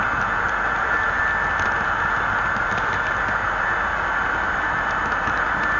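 HO scale model freight cars rolling past close by: a steady rolling hiss from the wheels on the track, with faint scattered clicks.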